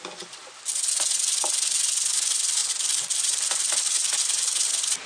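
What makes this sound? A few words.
sanding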